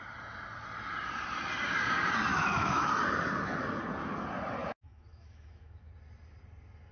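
Turbine engine of a radio-controlled model F-18 jet making a fast pass: a whine that grows louder, peaks, and drops in pitch as the jet goes by. It cuts off abruptly about four and a half seconds in, leaving a fainter steady sound.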